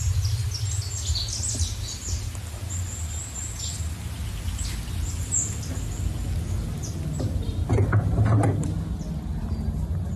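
Small birds chirping over a steady low rumble, with a few short, loud knocks about eight seconds in.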